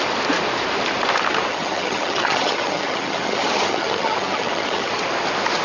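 Steady rush of flowing water. A quick cluster of brief sharp sounds comes about a second in, and another single one a second later.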